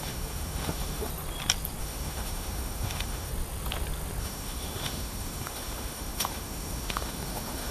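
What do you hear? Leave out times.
Footsteps on a woodland path covered in leaf litter, giving irregular clicks and snaps, over a steady low rumble of wind on the camera's microphone.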